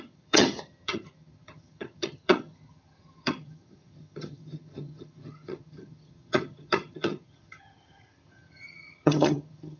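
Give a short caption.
Irregular sharp clicks and knocks of metal parts being handled as the thermostat is taken off a microwave oven's magnetron.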